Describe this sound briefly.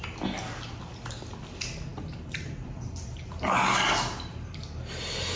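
A man eating instant noodles.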